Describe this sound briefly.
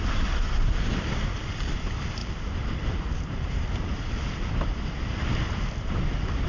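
Strong wind buffeting the microphone, mixed with water rushing and splashing along the hull of a Bic Bamba windsurf raceboard sailing fast through choppy water.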